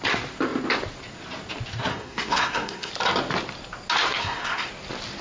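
Scattered clanks and knocks of metal fender parts and hand tools being handled, with a louder sudden knock about four seconds in.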